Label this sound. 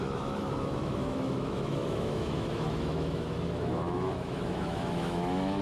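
moped engine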